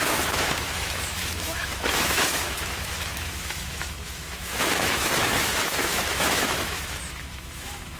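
Wet nylon tent rainfly rustling and swishing as it is pulled off the tent, in several surges: just after the start, around two seconds in, and a longer one from about five to six and a half seconds.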